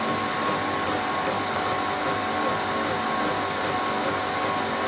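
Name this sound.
gear shaper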